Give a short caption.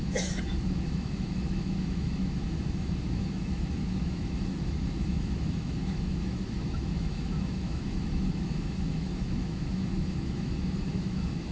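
Steady low rumble of an airliner's engines and cabin air heard from inside the cabin while the plane taxis.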